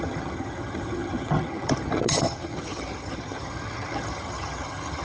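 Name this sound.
soda can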